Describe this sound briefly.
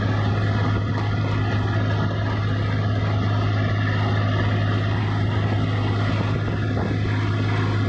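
Eicher 480 tractor's diesel engine running steadily at road speed, heard close to its vertical exhaust stack: a loud, even drone.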